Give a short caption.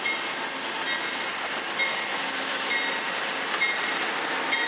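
Amtrak passenger train rolling past with a steady rumble, its wheels clicking over rail joints.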